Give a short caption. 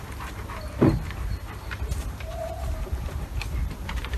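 Dogs panting and moving about.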